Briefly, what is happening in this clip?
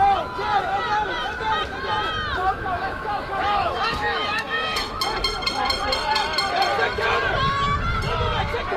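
Many voices shouting and calling out at once from players and spectators at a football game, over a background of crowd hubbub.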